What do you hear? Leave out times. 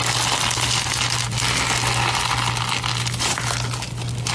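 Glitter-flake slime squeezed and pulled apart by hand, crackling and crinkling continuously.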